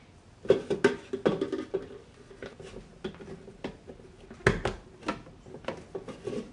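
Hollow plastic clunks and clicks as the water-filter holder is lowered into a Keurig brewer's empty plastic water reservoir and the reservoir is handled. They start about half a second in and come irregularly, with one sharper knock about four and a half seconds in.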